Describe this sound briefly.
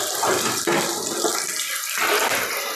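Sliced onions sizzling in oil in a wok, with a metal spatula scraping and clicking against the pan as they are stirred.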